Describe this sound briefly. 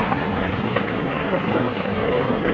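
Steady city street traffic noise.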